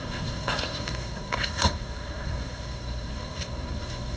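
Tarot cards being handled as they are turned over one after another: a few faint short clicks and slides, the sharpest about one and a half seconds in.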